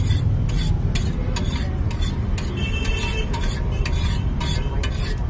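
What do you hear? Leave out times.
Steel spatula scraping and stirring a hot chaat mixture on a flat steel griddle in rapid repeated strokes, with the food sizzling.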